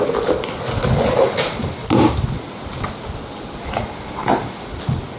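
Handling noise of binoculars being taken out of their carrying case: soft rustling, a sharp knock a little over one and a half seconds in, and a softer knock about four seconds in.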